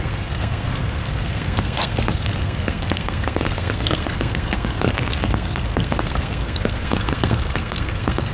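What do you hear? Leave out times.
Steady rain falling.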